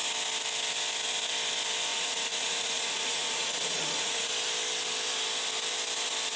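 DeWalt DCPW550 20 V cordless pressure washer spraying steadily through its wide 40-degree fan nozzle: an even hiss of water with a faint steady hum of the pump underneath.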